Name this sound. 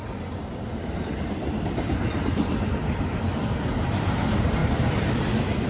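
freight train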